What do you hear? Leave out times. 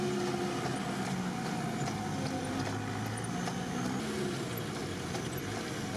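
Off-road vehicle's engine heard from inside the cab while driving, its note rising and falling several times as the speed changes, over steady road noise.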